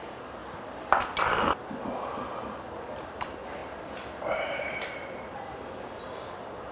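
A man's loud, breathy exhale for about half a second after knocking back a shot of soju, then a metal ladle clinking with a short ring as soup is ladled into a small metal cup.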